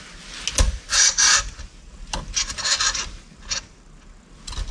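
Metal C-clip scraping and clicking against the shifter housing as it is forced into place: a sharp click about a second in, then two rasping scrapes and a few small clicks. The clip is awkward to get into its groove.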